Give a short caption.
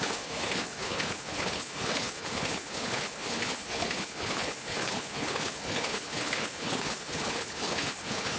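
Sheet-fed printing press running at speed.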